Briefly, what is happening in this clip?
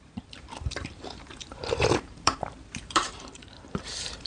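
People chewing food, with spoons and forks clicking and scraping against plates in short irregular taps.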